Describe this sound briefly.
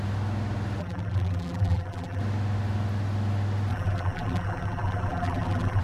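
Steady hum of electric standing fans running, a low drone with even air noise over it.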